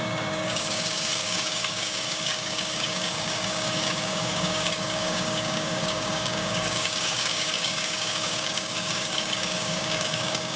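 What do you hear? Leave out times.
Electric glass crusher running with its shop-vacuum dust collection, as art glass is fed in and crushed into frit.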